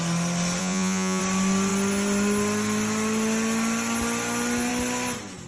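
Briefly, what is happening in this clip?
Turbocharged Honda engine making a full-throttle pull on a chassis dyno.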